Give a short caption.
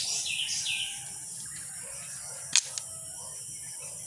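Outdoor rural ambience: a steady high insect drone under birds chirping.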